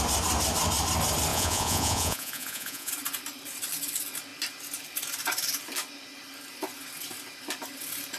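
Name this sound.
scrubbing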